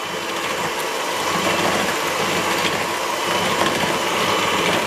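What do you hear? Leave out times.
Electric hand mixer running steadily with its beaters in an egg-and-sugar mixture, mixed only until the sugar dissolves rather than whipped.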